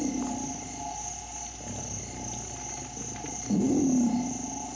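Steady high chirring of insects, with a low lion growl carrying over at the start and another about four seconds in.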